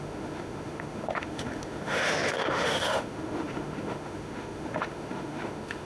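A person eating an orange slice close to a clip-on microphone: a wet bite into the fruit about one and a half seconds in that lasts about a second, then faint chewing with small scattered mouth clicks.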